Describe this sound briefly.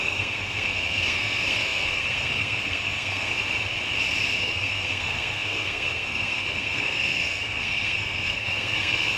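Steady wind buffeting a body-mounted action camera's microphone, over water rushing past a kiteboard riding across the sea.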